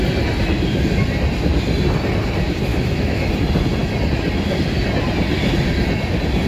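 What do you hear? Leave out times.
Coal train's hopper cars rolling steadily past: steel wheels rumbling and clacking over the rails.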